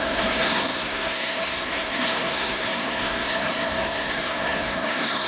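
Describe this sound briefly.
Bagless upright vacuum cleaner running with its hose wand, with a steady motor whine, sucking up small crunchy debris.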